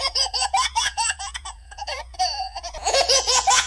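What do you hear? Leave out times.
Toddler laughing in rapid repeated giggles, each rising and falling in pitch.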